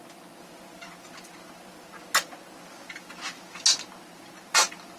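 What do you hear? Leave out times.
Sharp wet lip smacks and clicks as lipstick is applied and the lips pressed together, about seven in all.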